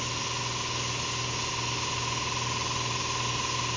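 A steady mechanical drone: a low hum with a thin whine held on one note above it, unchanging throughout.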